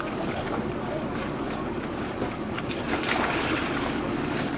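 Steady low rumble of an inflatable boat on the open sea, with wind and water noise; a splashy hiss swells about three seconds in.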